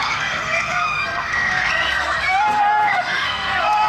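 Many high-pitched voices shouting and shrieking over one another, with no clear words. In the second half, two long, held calls stand out above the rest.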